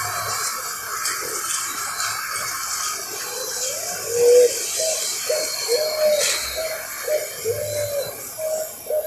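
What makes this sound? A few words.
bird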